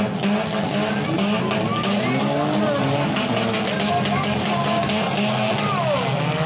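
Several small derby cars' engines revving together, their pitches rising and falling, with a few sharp knocks of cars ramming one another in the first couple of seconds.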